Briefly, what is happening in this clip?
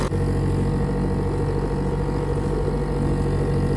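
1957–58 British Seagull single-cylinder two-stroke outboard motor running steadily under way at a low, even chug, with wind and water noise behind it. It is running well, with good spark now.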